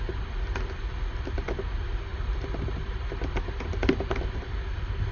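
Typing on a computer keyboard: irregular key clicks with a few pauses, the loudest cluster about three and a half seconds in, over a steady low hum.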